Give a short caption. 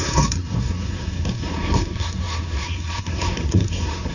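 Steady low rumble of a fishing boat, with irregular sharp clicks and knocks as a spinning rod and reel are worked during a lure retrieve.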